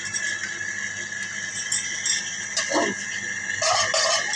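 A spatula scraping and squeaking against a nonstick wok as it spreads melting ghee, loudest in the last second, over a faint steady hiss. A short falling squeak comes just before.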